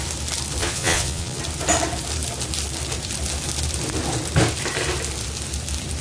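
Sliced okra frying in a little oil in a stainless steel pan: a steady sizzle with a few sharp pops, over a low steady hum.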